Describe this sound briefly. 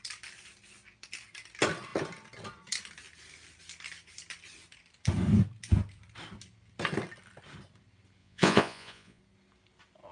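Spray paint cans hissing in short bursts. Between them come sharp metallic clinks and knocks as the cans are picked up and set down on the work surface.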